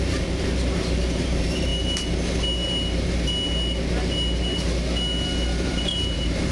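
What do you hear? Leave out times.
Steady low hum of a stopped Metro-North electric commuter train, heard from inside the passenger car.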